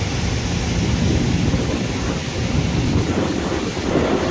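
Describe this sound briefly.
Jet airliner's engines during the landing roll-out after touchdown.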